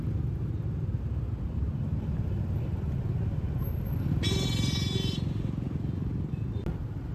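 Steady rumble of city street traffic, motorbikes and cars, with a vehicle horn honking once for about a second a little past halfway.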